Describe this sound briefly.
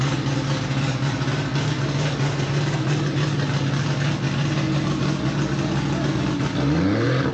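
Turbocharged Nissan Skyline R32's straight-six idling steadily.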